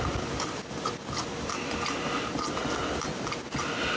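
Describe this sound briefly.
Antique Singer 24-7 chain stitch sewing machine worked slowly by hand.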